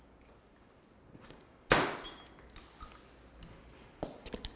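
Plastic packing strap on a shipping carton snapping sharply as it is cut through with a blade, about two seconds in, followed near the end by a few lighter clicks and knocks as the straps are handled.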